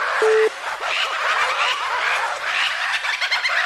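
Telephone busy tone beeping twice in the first second as the call is cut off. Then a dense, overlapping chatter of many short, high chirping sounds follows.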